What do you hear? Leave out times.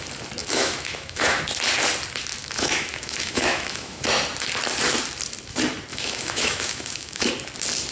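Hands squeezing, stretching and kneading a soft, foamy slime, giving irregular wet crackles and sharp little clicks.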